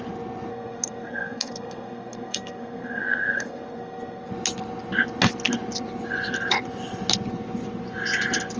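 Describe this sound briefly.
Scissors snipping hard plastic toy accessory parts off a sprue tree.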